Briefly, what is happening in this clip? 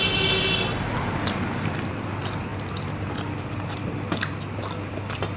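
Close-miked eating sounds of rice and curry being eaten: chewing, wet mouth smacks and sharp clicks at irregular intervals, over a steady low hum.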